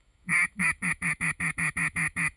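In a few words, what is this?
duck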